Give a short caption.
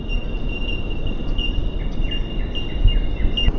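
Bushland ambience: a steady high insect drone with scattered small bird chirps over it and a low rumble beneath.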